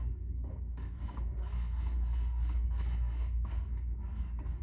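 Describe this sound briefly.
Paint being applied to a wall.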